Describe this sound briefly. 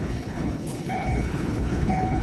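Inside a Keikyu 600 series commuter car with Mitsubishi GTO-VVVF traction control (1C4M) as the train pulls away.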